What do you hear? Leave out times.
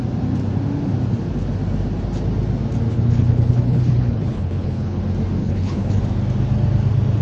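Arriva London bus T310's engine and drivetrain, heard from inside the passenger saloon.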